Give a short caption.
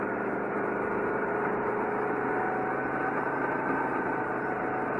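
Go-kart engine running hard at a steady speed, heard from the kart itself. Its note rises and falls a little through the corners.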